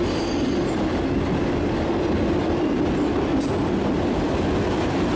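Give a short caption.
Empty autorack freight cars rolling past close by: a steady rumble of steel wheels on rail.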